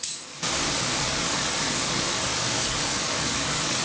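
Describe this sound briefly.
Scattered metal clinks and clatter of tools and bolts while the fan impeller is unbolted from a dust-collection blower motor.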